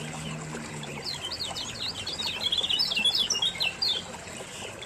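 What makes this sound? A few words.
white-eye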